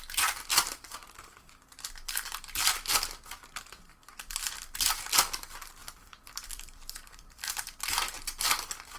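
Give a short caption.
Foil trading-card pack wrappers crinkling and tearing in a run of short bursts.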